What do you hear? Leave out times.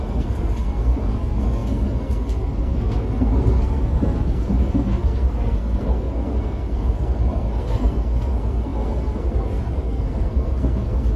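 PESA EN97 electric multiple unit running at speed, heard from inside the carriage: a steady low rumble of wheels on rail and running gear.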